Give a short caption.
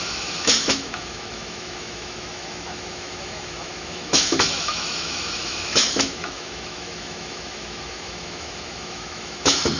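Sock printing machine cycling.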